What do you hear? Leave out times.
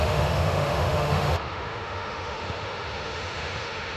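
Jet engines of a Boeing 737-800 (CFM56-7B turbofans) running as the airliner taxis past, a steady whine over a rumble.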